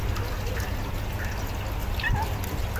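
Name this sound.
animal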